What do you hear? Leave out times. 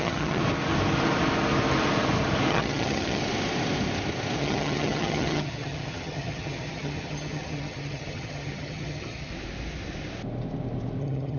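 Wind on the microphone and surf on a beach, with four-wheel drives running on the sand; the sound changes abruptly several times.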